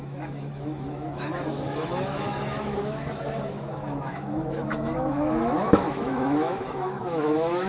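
Drift car engines revving hard, their pitch rising and falling against each other over a steady low hum, as the cars slide through tyre smoke. There is a single sharp crack about five and a half seconds in.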